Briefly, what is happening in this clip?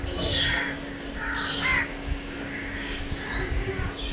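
Crows cawing and parrots screeching in bouts of harsh calls, over a faint steady hum and a few low rumbles.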